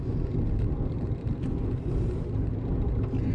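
Steady low rumble of a moving car heard from inside the cabin: road and engine noise while driving.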